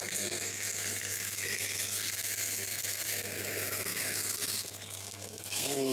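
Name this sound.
frying oil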